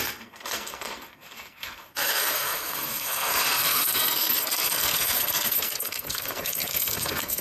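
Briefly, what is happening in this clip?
A plastic zip bag crinkles and clicks as it is handled and opened.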